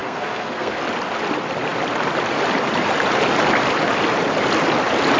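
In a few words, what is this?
river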